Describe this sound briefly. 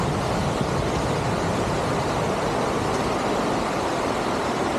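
Sea surf washing against a breakwater, mixed with wind buffeting the microphone.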